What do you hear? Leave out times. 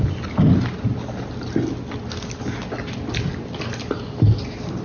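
Person eating grilled chicken wings by hand.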